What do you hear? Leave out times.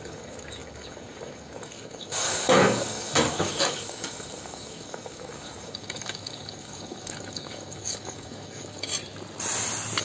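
A metal ladle clinks and knocks against a steel cooking pot and a scalloped metal serving tray as boiled lamb head pieces are lifted from the broth and set down, with some splashing of liquid. A few sharp clatters stand out between quiet stretches.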